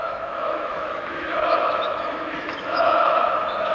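Arena crowd chanting in unison from the stands, a sustained massed-voice sound that swells about one and a half seconds in and again, louder, around three seconds.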